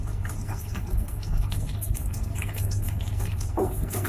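Thick chicken curry gravy simmering faintly in a pan, with scattered soft pops and ticks over a low steady hum. Near the end a wooden spatula knocks once in the pan as stirring begins.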